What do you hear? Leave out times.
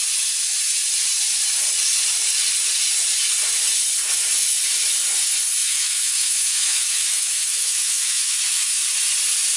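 A plasma cutter hissing steadily as its arc and air jet cut through rusted sheet-steel floor.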